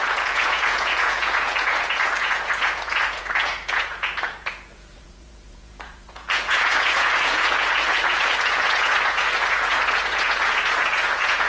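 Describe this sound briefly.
Audience applauding at a curtain call, a dense, steady clapping.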